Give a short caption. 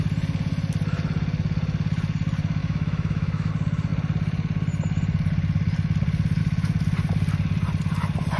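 A steady low engine hum runs throughout.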